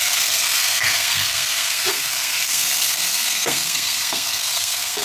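Sliced onions, bell peppers and tomatoes sizzling in hot oil in a frying pan as they are stirred. About six sharp clicks of the stirring utensil against the pan punctuate the steady hiss.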